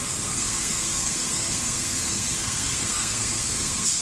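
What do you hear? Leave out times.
Steady hiss and machine hum of a robotic liquid spray-painting booth at work, with a faint steady tone and a few light clicks.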